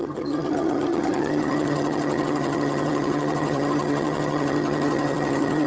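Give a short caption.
Domestic electric sewing machine stitching a seam through cotton toile fabric.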